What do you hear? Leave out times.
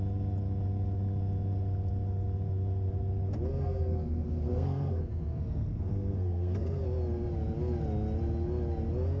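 Off-road vehicle's engine running as it drives along a dirt trail. The engine holds a steady speed.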